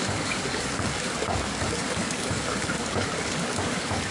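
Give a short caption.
Water trickling, with scattered light clicks and knocks at irregular intervals.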